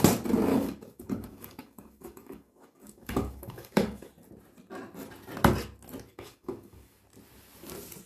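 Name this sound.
cardboard box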